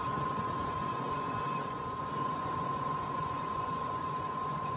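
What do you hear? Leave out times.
Metal lathe running, turning a metal cylinder while the cutting tool takes a continuous cut, with a steady high-pitched whine over an even machine noise.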